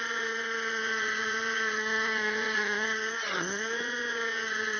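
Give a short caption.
Two-stroke Stihl chainsaw running at high revs while ripping lengthwise through a log in a freehand milling cut.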